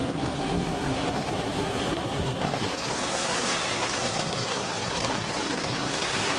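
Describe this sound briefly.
Small motorcycle engine pulling under throttle.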